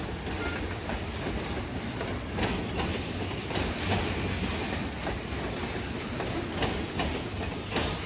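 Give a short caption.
Long freight train of container wagons rolling past with a steady rumble and the clatter of its wheels on the rails.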